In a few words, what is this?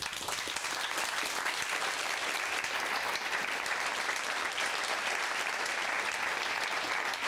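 audience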